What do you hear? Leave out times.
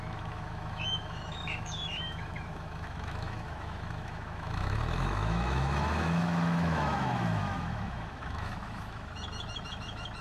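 Kubota M6040SU tractor's diesel engine running under load while it pulls a rotary cultivator through a rice field, its pitch rising and falling several times.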